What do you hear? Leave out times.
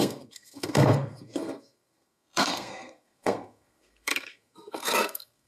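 Irregular knocks, clunks and clinks of tools and metal handled on a steel workbench.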